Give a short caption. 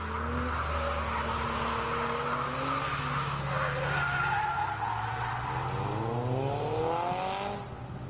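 Drift cars sliding through corners in tandem, engines revved up and down again and again with tyres squealing and screeching.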